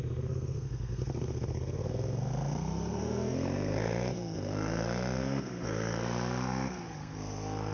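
Quad bike with a swapped-in Yamaha MT-07 689 cc parallel-twin engine idling, then revving and pulling away, rising in pitch through three upshifts as it rides off.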